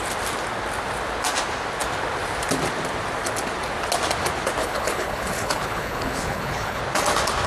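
A steady hiss with about half a dozen sharp clicks and taps scattered irregularly through it, the loudest a quick double click near the end.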